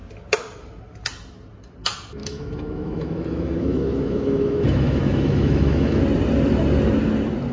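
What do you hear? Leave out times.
Several sharp clicks and knocks.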